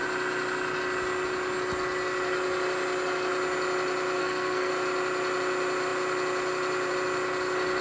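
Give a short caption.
Milling machine running steadily, its spindle turning a cutter that is machining a counterbore into a model steam engine cylinder casting, with a steady motor whine.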